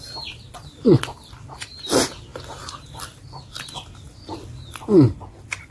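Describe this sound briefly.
Eating by hand, with scattered wet mouth clicks and smacks of chewing and finger-licking.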